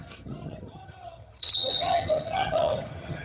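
Players' voices on a small-sided football pitch, faint at first. About one and a half seconds in comes a sudden sharp knock, and then louder shouting.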